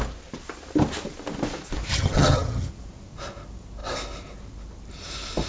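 A few dull knocks and thumps as a wooden front door is shut, the loudest about two and a half seconds in, then a man's sigh near the end.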